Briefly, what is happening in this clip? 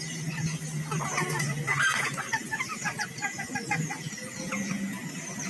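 Chickens in a farmyard: many short high chirps and peeps throughout, with occasional low clucks.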